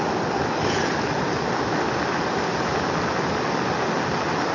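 Steady rushing of a flowing river, an even hiss of water with no separate events.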